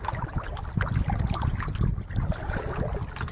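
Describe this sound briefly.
Wind buffeting the microphone in uneven gusts.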